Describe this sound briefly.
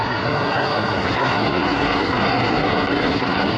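Japanese railroad-crossing warning bell ringing steadily while a train runs past.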